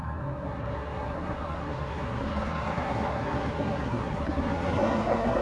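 Cessna 172P Skyhawk's four-cylinder Lycoming piston engine and propeller running at taxi power: a steady low drone that grows louder.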